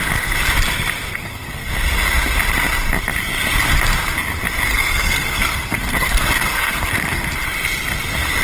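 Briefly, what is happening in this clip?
Skis sliding and scraping over snow during a descent, with wind rushing on the microphone.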